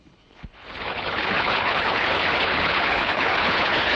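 Studio audience applause, swelling up about a second in and then holding steady and loud.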